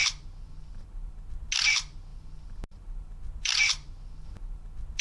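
Camera shutter clicks, four of them evenly spaced about every second and a half to two seconds, each a quick double click, over a faint low hum.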